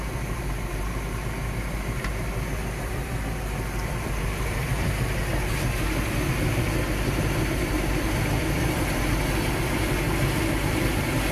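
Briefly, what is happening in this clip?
Chris-Craft 305 V8 marine engine running steadily on a test run.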